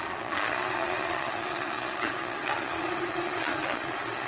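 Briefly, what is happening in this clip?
Komatsu PC130 hydraulic excavator working: its diesel engine runs steadily under load, with high squeals and whine from the boom, bucket and tracks. Rocks and dirt clatter and knock as the bucket loads the dump truck bed.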